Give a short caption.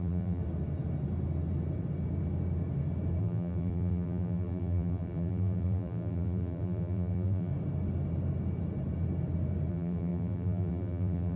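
Steady drone of an airliner's engines and rushing air, with several high whining tones over a heavy low rumble.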